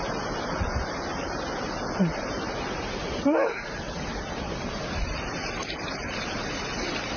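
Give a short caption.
Fast-flowing muddy floodwater rushing steadily through the trees, an even, continuous noise.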